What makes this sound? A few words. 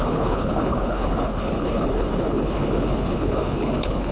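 truck engine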